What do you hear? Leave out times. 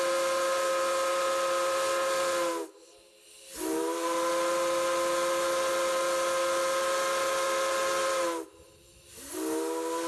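Steam chime whistle of Durango & Silverton K-28 2-8-2 locomotive No. 476 blowing four long, loud blasts. Each blast sounds several notes at once and slides up in pitch as it opens.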